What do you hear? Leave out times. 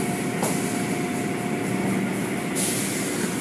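Automatic tunnel car wash running: steady machinery noise and water spray as the foam and cloth curtains pass over a car.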